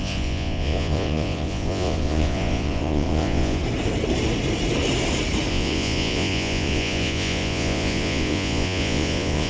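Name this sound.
diesel locomotive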